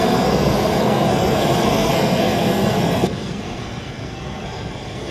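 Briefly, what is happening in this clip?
F-16 Fighting Falcon jet engines running at taxi power as the fighters roll past, a loud steady rushing noise with a faint high whine.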